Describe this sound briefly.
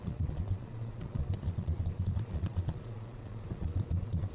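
Computer keyboard typing in irregular runs of keystrokes, over a steady low hum.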